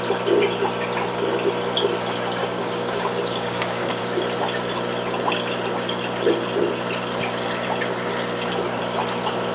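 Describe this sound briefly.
Aquarium filter running: a steady electric hum with water trickling and small irregular gurgles throughout.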